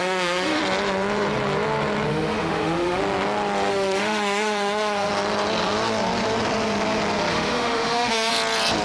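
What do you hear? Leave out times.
Several autocross race cars' engines revving hard on a dirt track, their pitches rising and falling together and overlapping as the drivers work the throttle and change gear.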